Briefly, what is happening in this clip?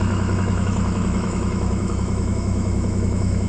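An engine runs with a steady low hum.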